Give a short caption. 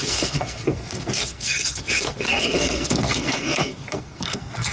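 Irregular clicks, clinks and scrapes of hand tools and metal parts being handled while a part is worked back into place in a car's engine bay.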